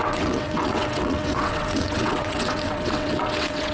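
Rolling pin worked back and forth over a plastic sheet pressed on hot peanut-and-jaggery chikki mixture, giving faint, irregular crinkling and crunching.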